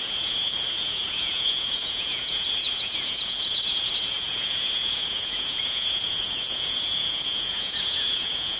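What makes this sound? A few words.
insects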